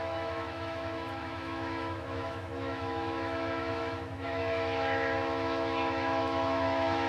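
Diesel locomotive air horn sounding in the distance, a chord of several steady tones held long, briefly breaking about four seconds in and then louder, over the low rumble of the accelerating train.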